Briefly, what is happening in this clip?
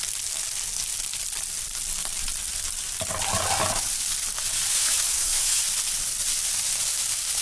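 Fried rice sizzling in a nonstick frying pan on a gas burner.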